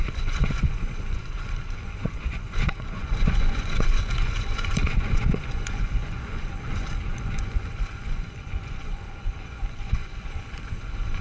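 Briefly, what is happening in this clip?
Mountain bike descending a loose gravel and rock trail: continuous tyre rumble and rattle from the bike, with several sudden knocks as the wheels hit rocks and bumps, over wind noise on the camera microphone.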